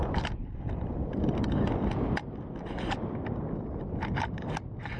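Wind buffeting a GoPro's microphone in paragliding flight: a loud, uneven low rumble with many sharp clicks and crackles scattered through it.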